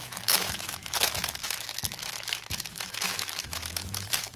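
Thin clear plastic film crinkling and crackling as it is peeled off a pink plastic parts sprue: a steady run of irregular crinkles.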